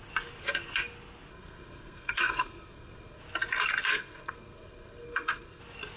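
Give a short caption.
Plastic toy fire engine being handled and turned over in the hands, giving off scattered clicks and light clacks of hard plastic.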